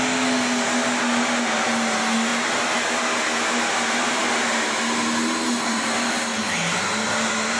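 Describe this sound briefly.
Light pro stock pulling tractor's turbocharged diesel engine revving up and running hard under full load as it pulls the weight sled down the track.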